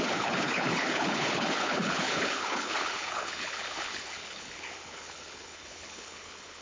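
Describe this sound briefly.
Water splashing and spraying as a greater one-horned rhinoceros is given a cold-water shower.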